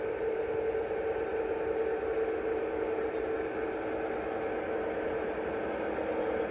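Several G scale model diesel locomotives pulling a long freight train, running steadily: an even engine-like hum with a strong held tone.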